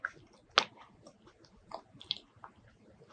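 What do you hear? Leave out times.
Close-miked chewing of soft, creamy mini durian flesh: scattered wet, sticky mouth clicks and smacks.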